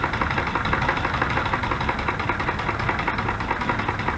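Electric sewing machine stitching steadily at a fast, even pace, chain-sewing fabric ruffles.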